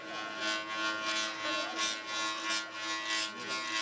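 A Chinese spouting bowl, a two-handled basin of water, humming as hands rub its handles: a steady hum of a few held tones under quick rasping strokes, about three a second. The rubbing sets the basin resonating and makes the water dance.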